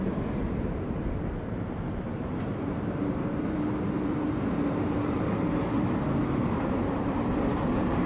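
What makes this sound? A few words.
traffic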